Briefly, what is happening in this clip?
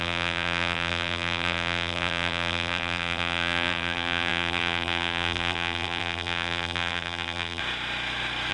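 The 9 HP Briggs & Stratton Vanguard OHV single-cylinder engine of a 5000-watt portable generator, running steadily at one constant speed shortly after a cold start.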